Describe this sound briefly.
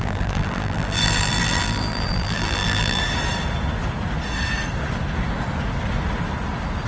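Freight train of hopper cars rolling past with a steady low rumble.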